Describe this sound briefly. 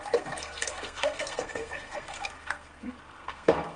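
Chicken broth pouring from a carton into a stainless steel stockpot of soup, a splashing, dripping stream.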